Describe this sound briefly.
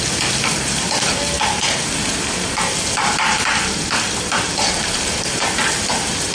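Chopped capsicum and corn sizzling as they fry in oil and butter in a pan, with irregular clicks and scrapes of a metal spoon stirring them.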